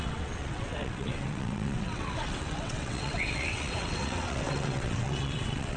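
Street ambience: a steady low rumble of motorcycle and tricycle engines running, with people's voices talking in the background.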